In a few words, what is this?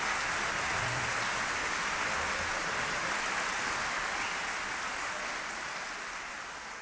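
applause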